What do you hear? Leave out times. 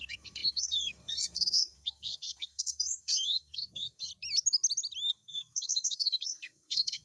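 A white-eye (pleci) singing a fast, jumbled stream of high chirps and trills almost without pause.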